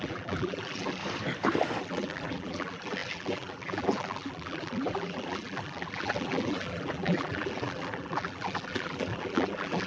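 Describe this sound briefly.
Kayak paddle blades dipping and splashing in wind-rippled lake water, with water slapping against the inflatable kayak's hull. Wind buffets the microphone throughout.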